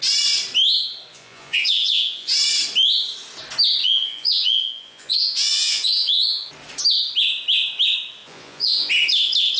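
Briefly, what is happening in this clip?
Leafbird (chim thanh tước) singing.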